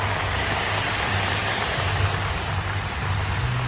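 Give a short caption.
Hot oil sizzling and bubbling steadily around flour-dusted lobster pieces deep-frying in a pot.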